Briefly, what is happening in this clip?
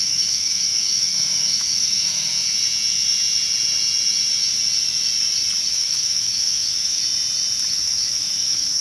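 Night insect chorus: a steady, high-pitched trilling throughout.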